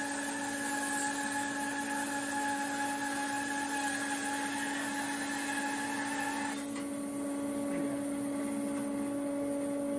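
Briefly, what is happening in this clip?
Laguna 14BX bandsaw with a carbide-tipped blade running steadily while resawing a sycamore log, a constant hum and whine over the cutting noise.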